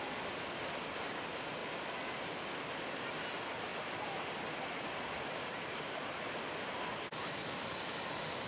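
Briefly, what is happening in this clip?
Small waterfall pouring over rock ledges into a shallow stream: a steady rushing splash of falling water.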